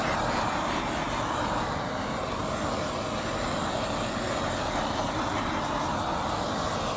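Handheld torch flame hissing steadily as it is played over wet acrylic pour paint to bring up air bubbles.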